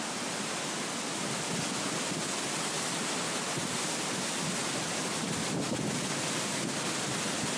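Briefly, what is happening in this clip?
Rough sea surf breaking over shoreline rocks: a steady hissing wash of water and spray.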